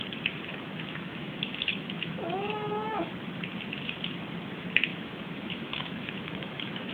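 A cat meows once, faintly: a single call about a second long, about two and a half seconds in, rising at the start and then held level. Faint scattered clicks are heard around it.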